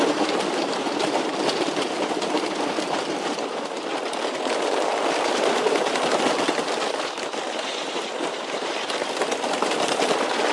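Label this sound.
roller coaster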